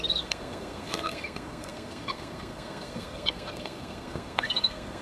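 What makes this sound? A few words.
animal calls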